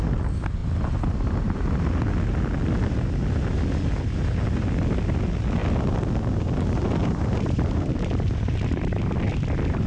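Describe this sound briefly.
Heavy, steady wind buffeting on the camera's microphone while riding a BMW R1200GS motorcycle at road speed, with the bike's boxer-twin engine running underneath.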